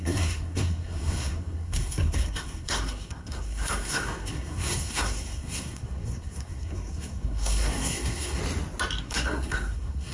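Scattered light metal clicks and taps of a hex key being seated and turned in the pinch bolts of an aluminium motorcycle triple clamp, with gloved-hand handling noise between them.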